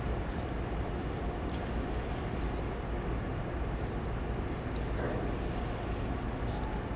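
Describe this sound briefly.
Steady wind noise on the microphone over a continuous low rumble, with a faint steady hum running underneath.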